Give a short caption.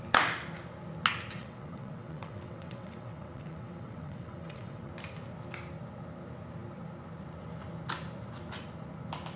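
Blue plastic Blu-ray case being handled and snapped open.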